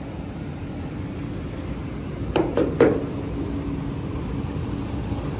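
GE GEnx turbofan engine running at idle: a steady rush with a thin high whine over it. Three sharp knocks in quick succession about two to two and a half seconds in.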